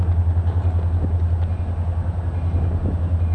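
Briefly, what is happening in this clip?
Railroad grade-crossing bell ringing over the rumble of a train.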